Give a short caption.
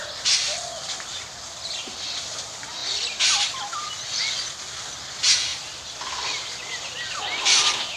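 Mixed birds calling at dawn.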